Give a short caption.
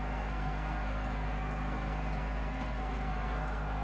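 Landini Blizzard 65 tractor engine running steadily under load while towing a smooth field roller at cruising speed, with a constant even hum.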